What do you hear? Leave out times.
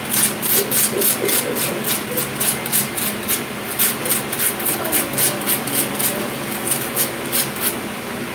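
Raw potato being shredded on a metal hand grater.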